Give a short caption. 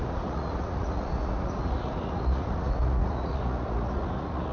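Steady low rumble of a JR West 323-series electric train standing at a station platform.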